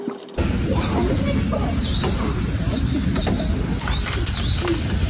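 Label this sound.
birds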